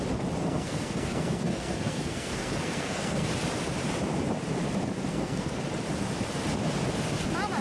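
Wind buffeting the microphone over the steady wash of small surf breaking on a beach, with a brief high call near the end.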